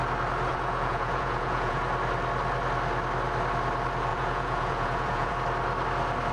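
1981 White 2-105 tractor's diesel engine idling steadily, a low, even pulsing run with no change in speed.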